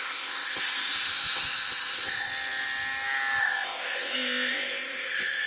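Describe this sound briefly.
Radio-controlled model PBY Catalina's twin motors and propellers spooling up to full throttle for a takeoff from snow.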